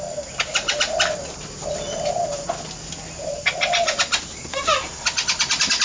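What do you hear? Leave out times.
Juvenile princess parrot begging to be fed by a parent.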